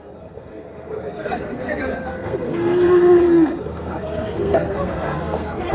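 A cow mooing once, a steady held call about three seconds in, over the chatter of a crowd.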